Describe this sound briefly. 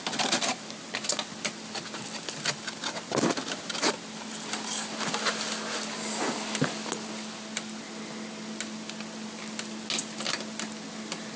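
Cardboard pet carrier box being handled and opened.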